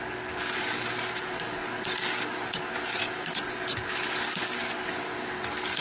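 A bristle paintbrush sweeping chips and dust across a perforated metal fixture plate: a scratchy brushing hiss broken by irregular small ticks as chips scatter.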